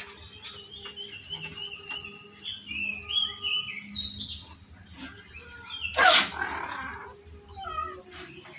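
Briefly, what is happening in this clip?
Small birds chirping in the background in short repeated runs of notes.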